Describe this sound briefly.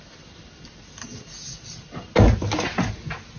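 Handling noise from plastic parts.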